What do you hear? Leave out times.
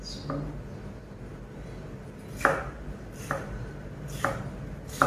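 Kitchen knife slicing yellow capsicum on a cutting board.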